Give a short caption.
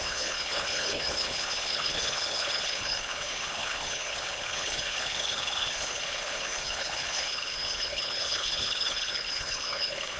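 Night-time animal calls repeating at steady intervals over a steady hiss, raised in pitch and speed by the fourfold playback.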